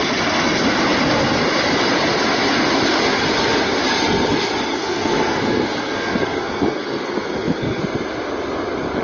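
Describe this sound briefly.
Boeing 777-200ER twin jet engines running at approach power as the airliner flies low and close on final approach.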